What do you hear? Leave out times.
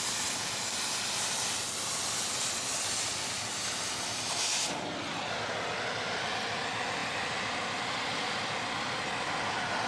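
Oxy-fuel cutting torch hissing steadily as it cuts through steel plate.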